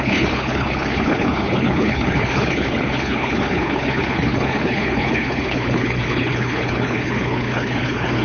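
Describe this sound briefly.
Hanta F1740C mini asphalt paver's engine running steadily while it paves, with a few faint clicks.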